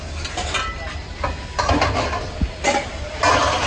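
Hammered brass kadai being handled and set down among metal vessels on a shelf: several metallic clinks and scrapes, the loudest about three and a half seconds in.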